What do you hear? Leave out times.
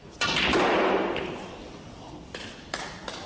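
A snooker cue strikes the cue ball.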